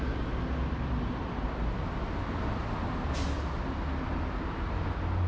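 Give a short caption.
Road traffic rumbling steadily.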